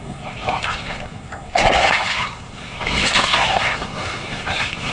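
Water splashing and sloshing in a shallow, muddy creek, with two short bursts of splashing about one and a half and three and a half seconds in.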